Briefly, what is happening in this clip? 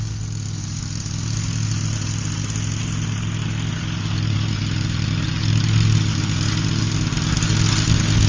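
Honda HRS536 walk-behind mower's four-stroke engine running steadily while cutting grass.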